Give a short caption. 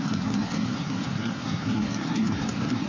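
Crested guinea pig eating liquid food from a spoon in a bowl: many small quick wet clicks and smacks of its mouth.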